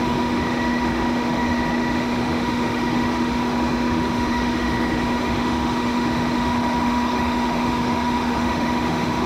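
Robot vacuum cleaner running: a steady motor whir with a constant hum that does not change.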